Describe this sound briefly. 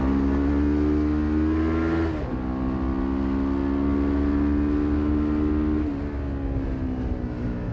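1993 Suzuki GS500E's air-cooled parallel-twin engine through a Takkoni slip-on exhaust with its dB killer fitted, heard on board while riding.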